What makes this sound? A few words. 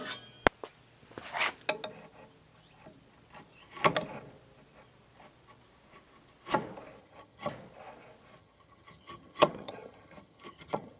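hand saw, chisel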